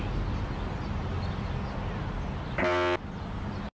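A low rumbling drone, with one short, loud horn-like honk almost three seconds in. The sound then cuts off abruptly just before the end.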